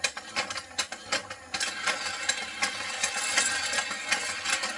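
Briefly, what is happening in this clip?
Motorized toy race track running: the small motor and plastic gears of its lift mechanism make a steady clattering rattle. It eases off briefly a few times.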